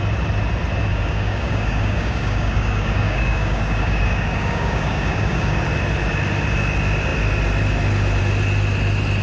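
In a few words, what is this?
truck engine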